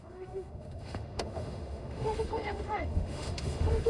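Steady low rumble of a moving car heard from inside the cabin, with short voiced cries between about two and three seconds in and one sharp knock about one and a half seconds in. The rumble grows louder in the second half.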